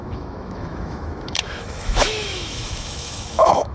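Baitcasting reel casting with its brakes left turned down to one: a click, then the spool spinning and line hissing off for about a second and a half, and a short louder noise near the end. The spool is overrunning, the cause of a bad backlash.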